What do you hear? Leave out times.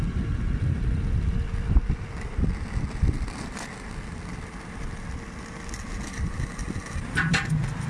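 Electric skateboard with an Avio gear drive rolling along pavement: the wheels rumble on the rough surface under a steady whine from the motor and gears, with several clusters of sharp clacks.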